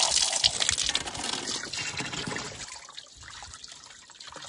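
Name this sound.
water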